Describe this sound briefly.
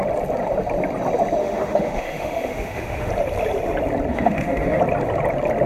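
Underwater sound picked up through a camera housing: a steady rushing, gurgling water noise, with a low drone whose pitch slowly falls now and then.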